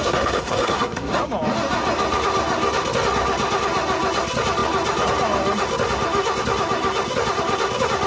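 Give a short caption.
1952 Chevy dump truck's straight-six engine cranking over on the starter without catching after sitting about 43 years.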